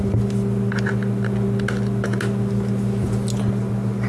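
Irregular light clicks and taps from hands handling a plastic Garmin nüvi GPS unit and its power-cable plug, over a steady low hum.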